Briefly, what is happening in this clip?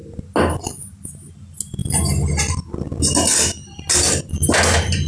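Steel spoon stirring and clinking against a metal pot of jaggery melting in oil, with several sharp clinks.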